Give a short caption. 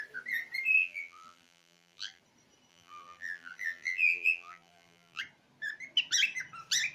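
Cockatiel singing and whistling.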